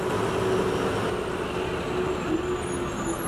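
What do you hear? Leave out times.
Street traffic: a motor vehicle's engine running close by, a steady hum over road noise.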